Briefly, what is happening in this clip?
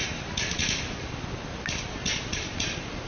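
Low-noise comet barrage firework firing.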